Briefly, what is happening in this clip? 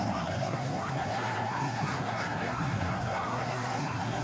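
Siren wailing.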